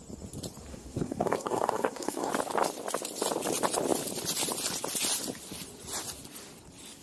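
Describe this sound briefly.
Footsteps crunching through dry fallen leaves and grass.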